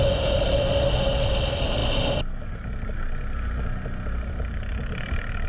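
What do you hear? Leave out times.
ATV engine running under way, heard from a helmet-mounted camera on the rider.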